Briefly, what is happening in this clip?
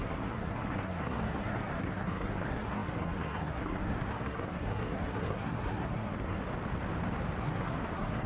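Light high-wing airplane in flight: engine and propeller running steadily under a heavy rush of wind on the microphone. Level and pitch stay constant throughout.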